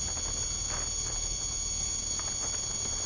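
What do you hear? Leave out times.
Light aircraft's piston engine running, heard from inside the cockpit.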